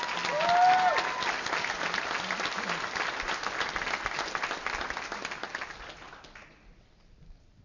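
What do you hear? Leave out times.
Theatre audience applauding.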